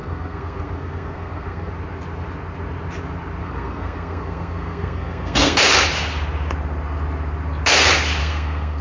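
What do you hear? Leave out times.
Four shots from a suppressed AR-15 in .300 Blackout, firing hand loads.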